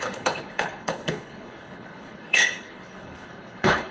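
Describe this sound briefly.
A plastic gold pan and a hand magnet being handled over a water tub.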